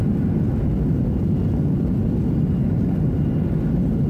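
Steady, loud roar of a Southwest Boeing 737 heard inside the cabin as the jet rolls out fast along the runway after landing, engine and rushing-air noise with a deep rumble and no distinct events.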